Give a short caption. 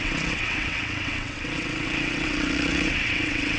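Dirt bike engine running along a trail, its pitch rising and falling with the throttle.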